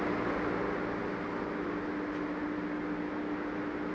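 A steady low hum with a faint hiss; nothing starts or stops.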